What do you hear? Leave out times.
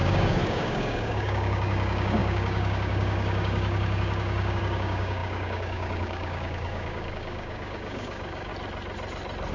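1965 Ford 3000 tractor's three-cylinder diesel engine running just after its first start in over ten years, very noisy.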